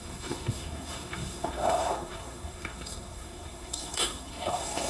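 A utensil clicking and scraping against a bowl as noodles are taken up, with soft chewing noises between; the sharpest clink comes about four seconds in.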